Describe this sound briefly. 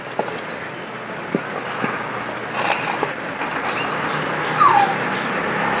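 A dog whimpering.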